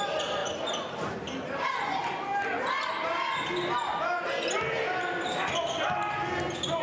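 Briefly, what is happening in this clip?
Basketball dribbling and bouncing on a hardwood court in a large, echoing gym, with indistinct voices of players and spectators.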